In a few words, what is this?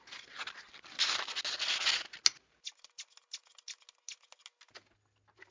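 file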